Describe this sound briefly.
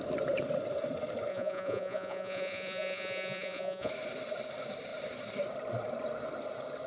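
A scuba diver breathing through a regulator underwater: a hissing inhale.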